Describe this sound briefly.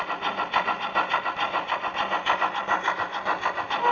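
Model BR 80 steam tank locomotive running along the track, with a rapid, steady pulsing running noise close to the onboard camera.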